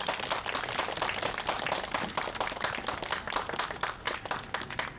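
Audience applauding: many hands clapping, with some loud claps close by, the clapping thinning out near the end.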